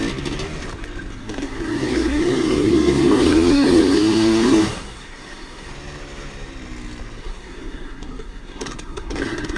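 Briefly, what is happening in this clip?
A 1986 Husqvarna 400 motocross bike's two-stroke engine, heard from the bike as it is ridden hard.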